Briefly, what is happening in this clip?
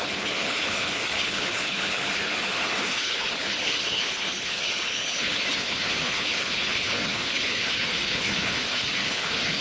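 Large segmented circular saw blade of a CNC bridge saw cutting through a stone slab.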